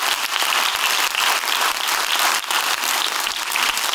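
Audience applauding, a dense clapping of many hands.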